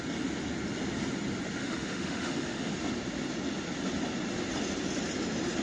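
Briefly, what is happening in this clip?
A freight train of tank wagons rolling past, with a steady rumble of wheels on rail.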